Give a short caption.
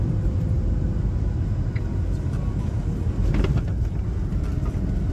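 Cabin noise of a Boeing 737 airliner on its landing approach: a loud, steady roar of engines and rushing air.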